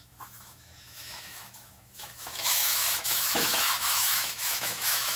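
Wad of paper towels rubbed across the oiled surface of a Lodge cast iron wok, a scrubbing hiss that starts about halfway through, with a single knock a second later. The excess oil is being wiped off after seasoning.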